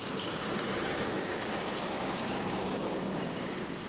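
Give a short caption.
A vehicle passing at a distance.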